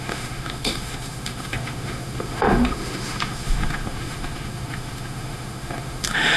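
Close-up mouth sounds of someone chewing a mouthful of stuffed pepper with a rice filling: soft wet chewing with small clicks, and a short sucking smack near the end as a finger is licked.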